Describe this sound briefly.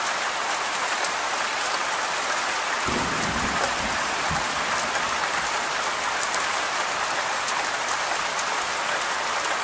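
Heavy rain pouring steadily onto spruce trees.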